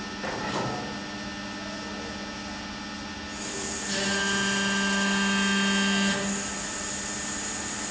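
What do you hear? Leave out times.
HERBER 127 CNC tube bending machine working through a bend cycle.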